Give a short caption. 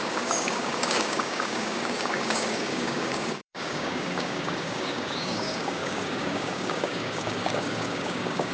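Tamarind paste simmering in a pan with a steady bubbling hiss.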